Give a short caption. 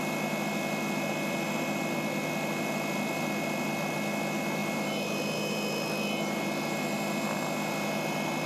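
Helicopter in steady flight heard from inside the cabin: constant engine and rotor noise with several steady whining tones layered over it.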